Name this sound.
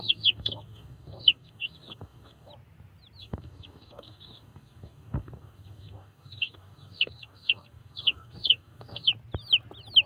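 chicks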